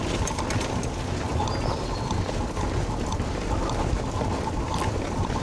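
Bicycle rolling over cobblestones: the tyres bump and the bike rattles in a steady run of irregular light clicks and knocks.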